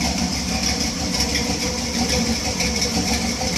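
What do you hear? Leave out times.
1973 Chevrolet pickup truck engine idling steadily, heard through its tailpipe.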